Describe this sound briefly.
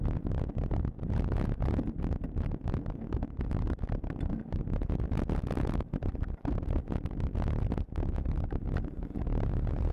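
Wind buffeting the microphone of a camera riding along on a moving bicycle: a loud, steady low rumble that flutters constantly.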